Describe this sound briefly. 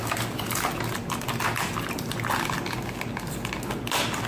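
Unboxing packaging being handled.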